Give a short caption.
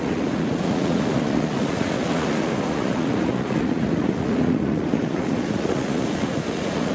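Sea surf: waves breaking and washing up onto a sandy beach in a continuous rushing wash.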